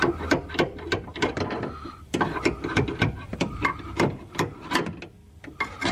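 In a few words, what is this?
bolt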